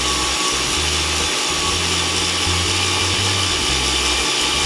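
Countertop blender motor running steadily, blending raw carrots, eggs, sugar and oil into a liquid carrot cake batter.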